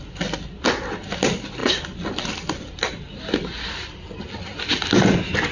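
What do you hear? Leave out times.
Scissors cutting through packing tape on a cardboard parcel: scattered crackles and clicks of tape and cardboard.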